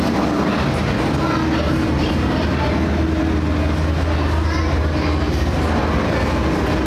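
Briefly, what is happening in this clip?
A steady low hum runs under indistinct voices of people nearby, with no clear words.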